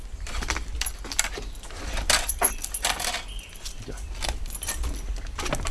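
Irregular clicks, knocks and a jangling rattle as a wooden pole gate on a boardwalk is handled and swung open by hand.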